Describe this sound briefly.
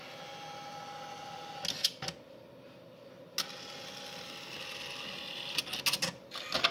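StorageTek SL48 tape library's robotic picker running its test cycle.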